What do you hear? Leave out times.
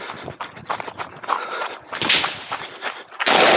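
Semi-automatic rifle fired in fast strings.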